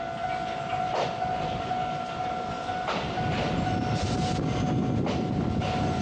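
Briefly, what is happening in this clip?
Konan Railway 7000-series electric train running in to the platform.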